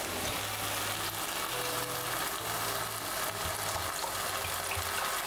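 Water poured steadily into a hot pan of frying sauce base for a Manchurian gravy, with a sizzling hiss and a low hum underneath.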